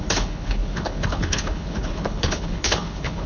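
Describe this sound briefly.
Typing on a computer keyboard: irregular, faint key clicks with a few sharper, louder strokes, over a steady low hum.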